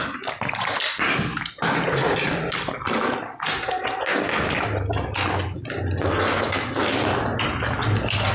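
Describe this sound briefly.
Close-miked eating sounds: wet squelching and smacking as hands mash rice into chicken curry and mouths chew, in quick irregular bursts.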